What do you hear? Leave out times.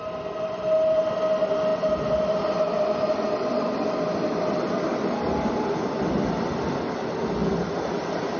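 Electric passenger train running through the station.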